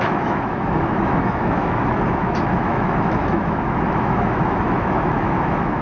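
Steady in-flight cabin noise of an Airbus A380 airliner: an even rumble and rush of engines and airflow. A couple of faint clicks of tableware come through as a plate is set down.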